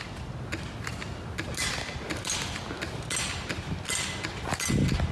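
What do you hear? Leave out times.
Airsoft guns firing.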